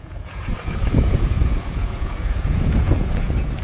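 A four-wheel drive running off-road with a low rumble, mixed with heavy wind buffeting on the microphone; the noise builds over the first second and then stays loud.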